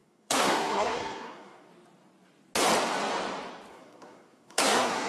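Three 9mm pistol shots from a CZ Shadow 2, about two seconds apart, each echoing and dying away over about a second.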